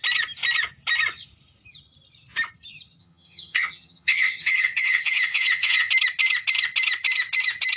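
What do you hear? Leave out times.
Grey francolin calls.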